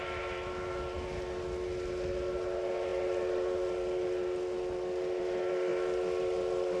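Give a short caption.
C58 steam locomotive passing with a long, steady whistle note made of several tones, growing louder as the train comes across the viaduct.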